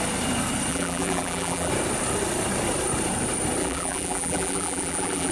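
Eurocopter EC135 helicopter lifting off and climbing: steady rotor and turbine noise with a high whine running through it.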